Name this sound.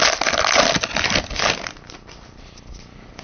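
card pack wrapper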